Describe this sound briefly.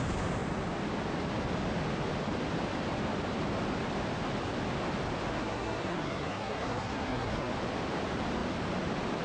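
River water pouring over a low-head dam's spillway: a steady, even rush of falling whitewater.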